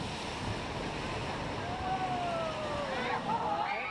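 Rushing, spraying water beside a log-flume boat: a loud steady rush. About halfway through a single pitched tone slides downward, and voices come in near the end.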